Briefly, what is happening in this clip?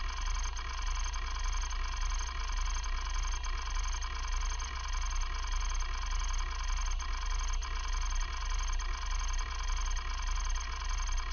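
Kalok KL3100 105 MB stepper-motor hard drive running and reading: a steady spindle hum with a high whine, and faint quick ticks from the stepper head actuator as it seeks.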